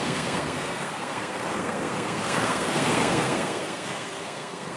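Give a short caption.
Ocean surf.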